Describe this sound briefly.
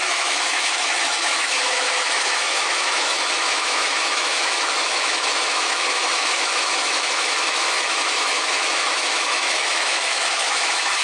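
A 2008 Scion tC's 2.4-litre four-cylinder engine idling with the hood open.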